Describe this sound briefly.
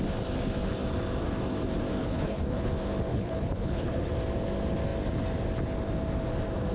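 KTM Duke 200 single-cylinder motorcycle engine running under way.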